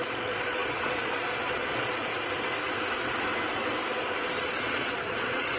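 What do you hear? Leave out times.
Electric hand mixer running steadily, its spinning beaters whisking thick chocolate brownie batter in a bowl.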